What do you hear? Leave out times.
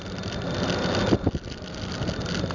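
Electric skateboard riding over pavement, heard from a camera mounted on the board: a steady, loud rumble of the wheels and drive, with wind buffeting the microphone.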